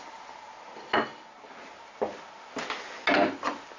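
Light wooden knocks and clatter from small workpieces and a bench hook being handled and set down on a wooden workbench: a sharp knock about a second in, another about two seconds in, and a short cluster near the end.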